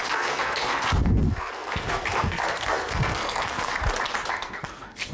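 Audience applauding, dying away near the end, with a low thump about a second in.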